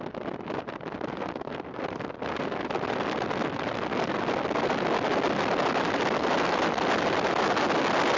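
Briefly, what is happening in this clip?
Wind rushing over the microphone of a camera mounted on a Honda ST1300 touring motorcycle at riding speed, mixed with the bike's running and road noise.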